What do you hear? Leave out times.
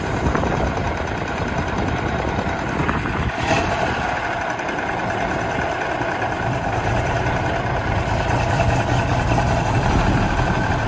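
Cummins 14-litre eight-cylinder diesel engine of a 1981 GMC Brigadier grain truck running, its low note swelling and easing in places, with a few brief sharp sounds along the way.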